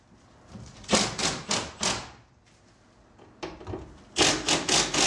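Cordless power driver run in short bursts, three about half a second in and three more near the end, backing out the bolts that hold a truck's door mirror.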